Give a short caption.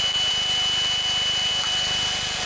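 Computer cooling fans (the power supply fan and the CPU cooler fan) running steadily on a bare motherboard: an even hum with a thin steady high-pitched tone over it and a few faint ticks.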